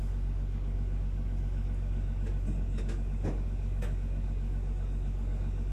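A vehicle engine idling with a steady low hum, with a few light clicks around the middle.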